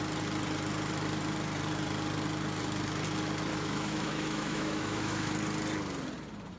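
Honda walk-behind lawn mower's single-cylinder engine running steadily under the mower deck. About five and a half seconds in it is shut off, and its pitch falls as it winds down to a stop.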